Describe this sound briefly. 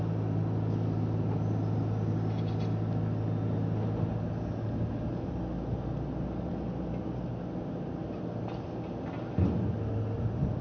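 City street traffic: a steady low vehicle hum.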